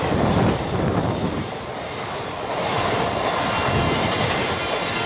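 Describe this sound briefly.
Indian express trains running through a station at speed, the coaches rushing past with a rhythmic clatter of wheels over rail joints.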